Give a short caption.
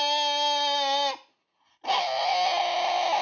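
French bulldog crying in two long, whining howls.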